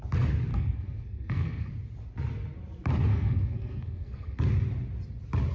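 Basketball bouncing on a hard court, about six irregularly spaced bounces with some echo, the loudest about two and a half seconds in.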